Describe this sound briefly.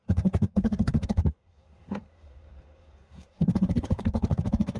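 Hammer pounding the new rubber sole of a Birkenstock clog to seat it on the cork footbed after gluing.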